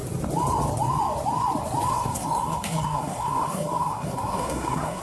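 A siren warbling, its pitch rising and falling about twice a second, starting about half a second in, over steady low traffic noise.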